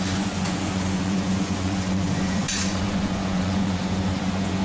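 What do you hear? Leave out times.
Onions frying in oil in a steel kadai, sizzling steadily over a constant low hum.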